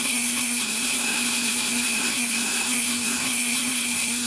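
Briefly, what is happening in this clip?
Handheld rotary tool spinning a felt polishing bob against a clear plastic window piece, buffing it with polish.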